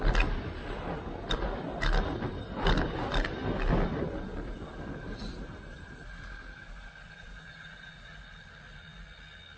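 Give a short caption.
Bicycle ride heard from a handlebar-mounted camera: road rumble and wind buffeting the microphone, with irregular knocks and rattles from bumps in the road.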